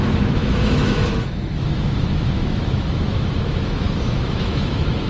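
Steady low rumble of city traffic, with a faint held tone through the first second and a half.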